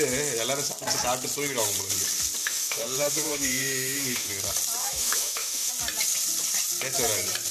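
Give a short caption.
Garlic sizzling and frying in hot oil in a clay pot, stirred with a steel ladle that scrapes and knocks against the pot.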